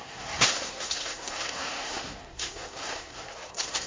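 Pooled rainwater being tipped off a sagging plastic sheet roof by a broom pushed up from below: a sudden loud hit about half a second in, then water rushing off and splashing for a couple of seconds, with the plastic sheet crackling.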